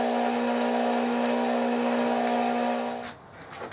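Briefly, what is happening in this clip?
Metal lathe running with a drill in the tailstock chuck fed into the spinning workpiece, making a loud, steady, pitched whine over a hiss.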